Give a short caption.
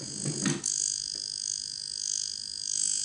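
High-frequency facial machine buzzing steadily through its neon-filled glass electrode held on the skin.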